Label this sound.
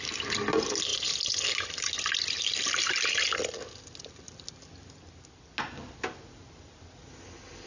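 pouring water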